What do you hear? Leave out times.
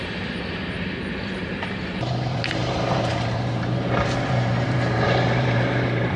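A steady low engine drone over outdoor background noise.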